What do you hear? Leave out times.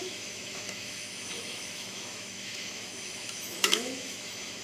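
Metal clicks of a small screwdriver and a large steel snap ring as the ring is pried into its groove in a Dana 60 front hub.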